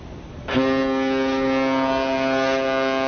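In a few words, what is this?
ocean surf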